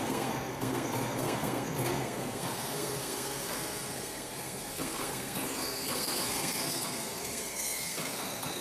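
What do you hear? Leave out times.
CNC vertical machining center running a trial program: spindle and axis drives whirring, the sound shifting as the program steps.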